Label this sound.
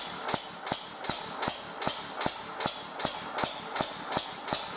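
stationary engine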